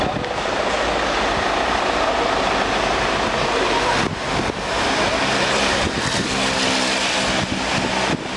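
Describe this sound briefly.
Street traffic noise: a steady hum of vehicles.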